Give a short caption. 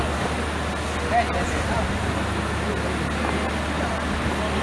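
Outdoor ambience: indistinct distant voices over a steady low hum.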